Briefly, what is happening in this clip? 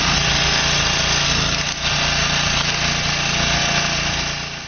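Small single-cylinder petrol engine of a vertical log splitter running steadily, driving the splitter's hydraulic pump.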